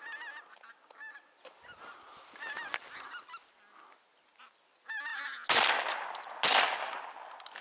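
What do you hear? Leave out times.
A flock of white-fronted geese calling, with repeated short honks that grow denser and louder as the birds come in close.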